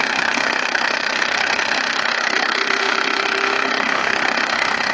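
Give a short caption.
Massey Ferguson tractor's diesel engine running steadily under load as it pulls an 11-tine cultivator through tilled soil.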